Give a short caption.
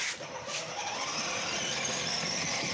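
Battery-powered ride-on toy car driving.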